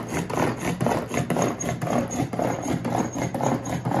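Pull-cord manual food chopper being worked, the cord yanked again and again at about three pulls a second, each pull giving a whirring, rattling rush as the blades spin and chop garlic and green chilies in the plastic bowl.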